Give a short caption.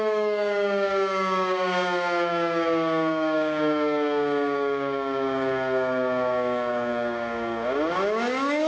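E57 electromechanical siren sounding the German fire-alarm signal, a tone broken by pauses.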